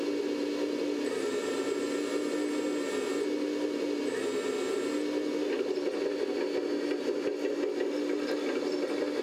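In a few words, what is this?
hydraulic pump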